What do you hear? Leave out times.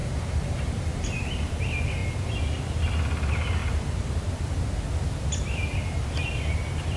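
Wild turkey gobbler gobbling.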